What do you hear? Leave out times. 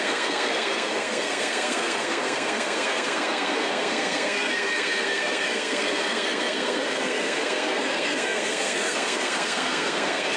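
Freight train cars rolling past.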